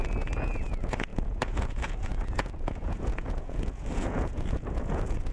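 Aerial fireworks going off: many sharp bangs and crackles, one after another, over a heavy low rumble of wind buffeting the microphone.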